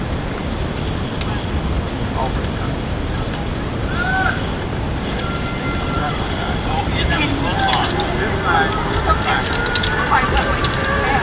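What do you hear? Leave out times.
Zip-line trolley pulleys running along the steel cable.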